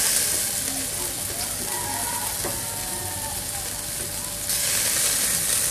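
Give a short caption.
Pork sizzling on a small charcoal grill, the hiss swelling and easing in several bouts, with a few sharp clicks.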